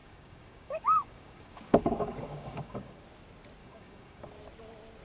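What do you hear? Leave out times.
A young child's short, high calls and a two-note hoot, voiced in play.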